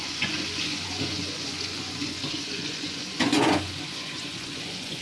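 Masala-coated fish steaks sizzling steadily in oil on a black pan, with a light metal spatula click about half a second in and one brief, louder clatter about three and a half seconds in.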